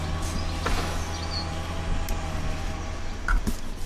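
A steady low mechanical hum runs throughout, with a single sharp click about two seconds in. Near the end there are low knocks and wind buffeting on the microphone as the camera is moved.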